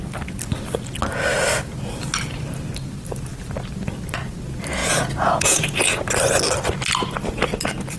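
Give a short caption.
A person eating grilled oysters with garlic and glass noodles: slurping the oyster from the shell and chewing, with a few louder slurps scattered through.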